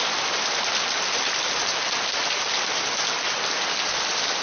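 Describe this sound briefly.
Steady rain, an even, unbroken hiss of falling drops with fine specks of individual drops through it.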